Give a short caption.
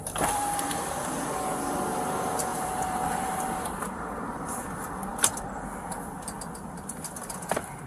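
Inside a patrol car.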